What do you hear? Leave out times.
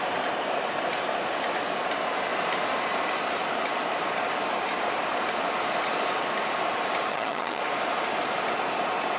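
Diesel-hauled train, a Class 47 locomotive hauling Class 52 Western D1009, moving slowly past: a steady diesel engine drone mixed with wheel and rail noise.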